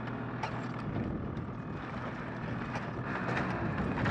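Ski-Doo snowmobile engine running as the sled is backed down aluminium loading ramps, getting louder near the end, with a few sharp clicks and wind on the microphone.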